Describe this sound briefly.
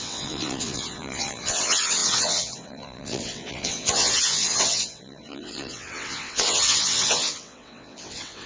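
Rotary zipper pouch packing machine running.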